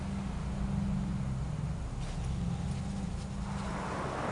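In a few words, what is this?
zipper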